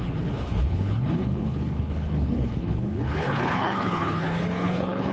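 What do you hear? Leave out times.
Drag-racing cars, one a Ford Mustang Shelby GT500, accelerating hard down the strip.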